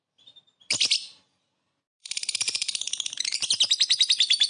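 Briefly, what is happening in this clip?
Lovebird calling: several short sharp chirps.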